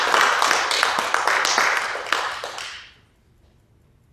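Audience applauding, dying away about two and a half seconds in, then near silence.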